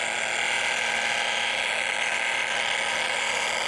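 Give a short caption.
LGB G-scale model diesel locomotive running along garden track.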